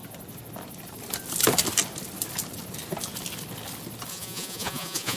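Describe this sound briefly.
Scattered faint clicks and crackles at irregular intervals over a low hiss.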